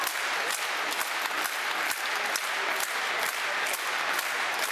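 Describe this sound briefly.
Large theatre audience applauding steadily, the claps falling into an even beat.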